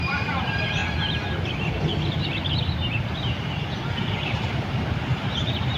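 Low steady rumble of a fuel tank train rolling slowly during shunting, with scattered short high bird chirps over it.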